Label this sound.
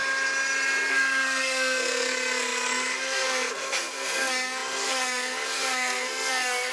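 CNC router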